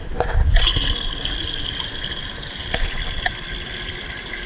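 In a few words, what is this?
water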